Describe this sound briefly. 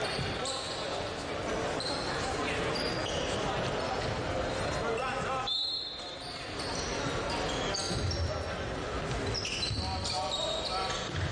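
Basketball hall sound: echoing crowd chatter, a basketball bouncing on the hardwood court, and many short high squeaks of shoes on the floor.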